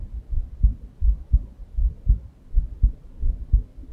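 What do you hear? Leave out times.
Heartbeat heard through a 3M Littmann Cardiology IV stethoscope chestpiece and picked up by a microphone at the earpiece: a steady, regular run of low, dull lub-dub thuds.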